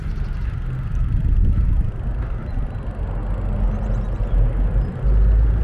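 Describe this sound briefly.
Outdoor street ambience with an uneven low rumble of wind on the camera microphone, swelling and gusting several times.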